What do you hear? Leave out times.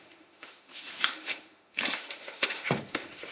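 Kitchen utensil knocking and clattering against a frying pan as frying fat is spooned into it: two sharp single knocks.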